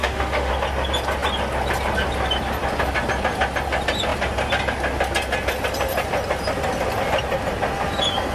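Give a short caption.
Shantui crawler bulldozer's diesel engine running under load as it pushes sand, with the clatter of its steel tracks.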